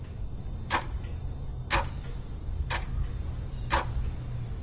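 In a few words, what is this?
ticking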